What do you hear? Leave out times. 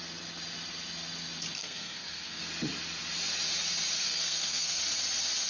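Compressed air hissing through a gravity-feed spray gun with its air cap loosened, back-flushing isopropyl alcohol to clean the gun's inside valve assembly.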